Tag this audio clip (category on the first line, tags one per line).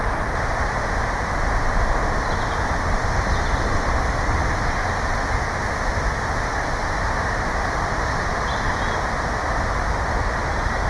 Soundscapes > Nature
natural-soundscape
field-recording
soundscape
meadow
phenological-recording
alice-holt-forest
raspberry-pi
nature